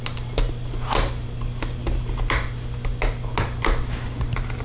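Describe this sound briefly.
Light, irregular clicks and taps of a pry tool and fingers against a MacBook Air's battery and aluminium case as the battery is worked loose and lifted out, over a steady low hum.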